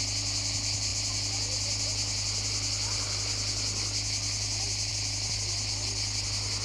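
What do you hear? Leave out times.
Steady chorus of cicadas, a continuous high buzz that never breaks, over a steady low hum.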